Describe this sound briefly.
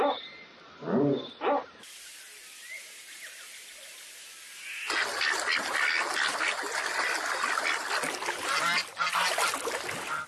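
A string of short bird-sound clips.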